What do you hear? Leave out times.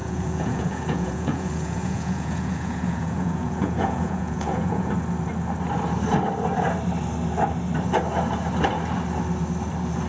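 A Tata Hitachi Zaxis 220 excavator's diesel engine runs steadily as it digs, with scattered knocks and clatter from the bucket working rock and soil.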